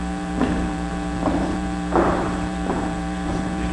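Steady electrical mains hum, several steady tones at once, with a few faint knocks in the room.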